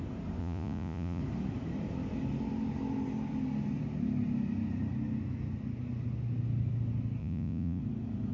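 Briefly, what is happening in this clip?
A motor vehicle engine running, its pitch shifting.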